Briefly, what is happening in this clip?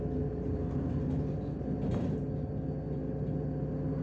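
MAZ-105 city bus under way, heard from inside.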